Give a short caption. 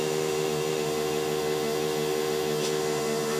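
A small engine running steadily at a constant speed.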